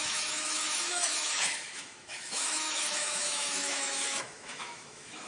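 Steady hissing noise in two stretches of about two seconds each, breaking off about one and a half seconds in and again near the end, with faint voices beneath.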